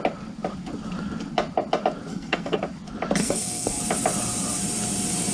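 Benchtop ultrasonic cleaner being restarted: short clicks from its control panel, then about halfway through a steady high hiss with a faint hum as the cleaner starts running. It had cut out early, which the owner suspects is overheating.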